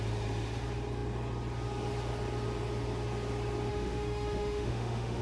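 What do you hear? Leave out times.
Electric inflation blower running steadily, a constant whirring hum with a steady whine, as it blows up an inflatable photo booth dome.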